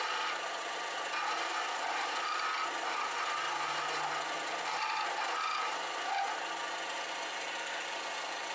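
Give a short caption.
Metal lathe turning a steel rifle barrel while a tool bit cuts a wedding-band ring into it: a steady scraping cutting noise over the lathe's running hum.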